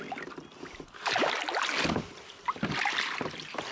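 Water splashing and sloshing beside a kayak in several short surges, the loudest about one and a half seconds in, as a large hooked char is fought at the surface next to the boat.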